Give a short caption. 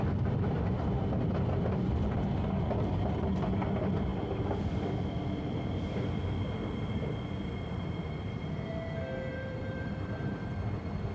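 Electric MRT train running past on an elevated station track: a loud rumble of wheels on rail with a steady high electric whine.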